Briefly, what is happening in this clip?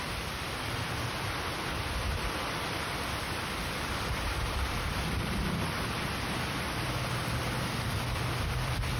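Heavy rain pouring steadily onto grass, trees and a waterlogged road, as an even hiss.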